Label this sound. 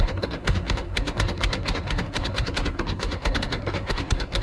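typewriter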